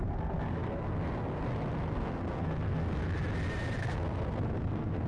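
Onboard roller coaster ride: a steady rush of wind over the microphone with a deep rumble from the train running on the track.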